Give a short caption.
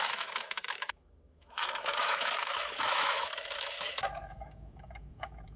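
Glass marbles rolling and clattering down a wavy-grooved wooden track and tumbling into a plastic toy truck bed. A few separate clicks come first.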